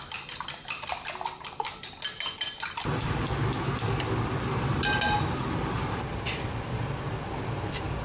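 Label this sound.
egg beating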